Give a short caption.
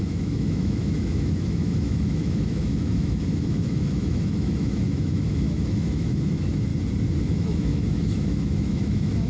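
Steady low rumble of a Southwest Airlines Boeing 737 on approach with flaps extended, jet engines and airflow heard from inside the passenger cabin.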